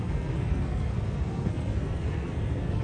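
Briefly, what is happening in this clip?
Steady low rumble of a Guangzhou Metro Line 22 train, heard from inside the carriage as it runs into its terminal station.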